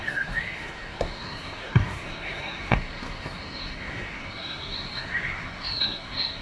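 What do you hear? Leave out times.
Background nature-sound track of many small birds chirping and warbling, with a few scattered clicks.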